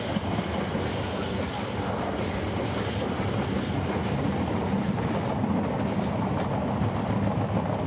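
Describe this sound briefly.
Freight train of container flat wagons rolling past at speed, its wheels clattering steadily over the rail joints.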